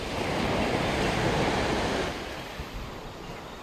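Wind buffeting the microphone over a steady rushing hiss. It eases off a little about two seconds in.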